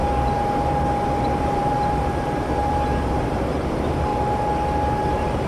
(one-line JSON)
{"title": "wild turkeys and construction noise, Headlands CA", "description": "early morning recording trying to capture the wild turkey call which was masked by some road surfacing process", "latitude": "37.83", "longitude": "-122.52", "altitude": "41", "timezone": "Europe/Tallinn"}